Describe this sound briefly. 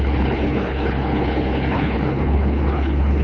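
Hitachi Zaxis 110 excavator's diesel engine running steadily under load as the machine tracks onto a lowbed trailer, with occasional sharp clanks of the steel tracks on the deck.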